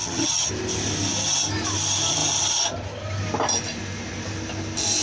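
Hand-held turning tool scraping into a spinning wooden top blank on a homemade wood lathe, a dense rasping cut over a steady low hum. About three seconds in the cutting stops, leaving the lathe's hum and a brief clink, and the tool bites again near the end.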